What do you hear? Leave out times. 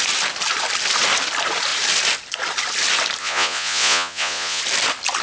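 Muddy water splashing and sloshing as it is scooped by hand out of a shallow pool and flung aside, in rapid, repeated splashes.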